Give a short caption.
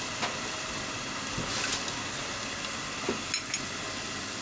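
Potatoes and onions sizzling in a covered frying pan under a glass lid.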